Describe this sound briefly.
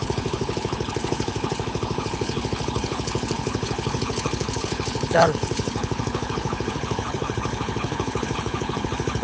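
Small 7 HP petrol engine of a handmade mini tractor running steadily, with a fine, even rhythm.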